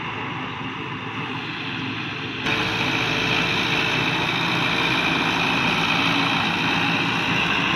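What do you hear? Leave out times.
Fiat 640 tractor's diesel engine running steadily under load as it tows a laser land-levelling blade through dry soil.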